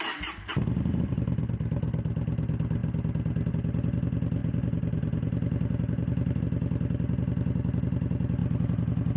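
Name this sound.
motorcycle exhaust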